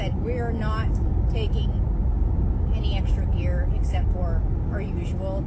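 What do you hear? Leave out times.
A woman talking over the steady low rumble of a car on the road, heard inside the cabin.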